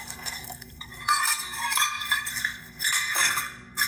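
Stainless steel measuring cups and a whisk clinking against a metal saucepan while water is added to thickened gravy. Several sharp clinks, with a stretch of liquid and scraping noise between them.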